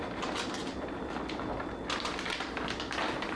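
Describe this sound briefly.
Plastic bag of shredded vegan cheddar crinkling and a spoon clicking against a measuring cup as shreds are scooped out.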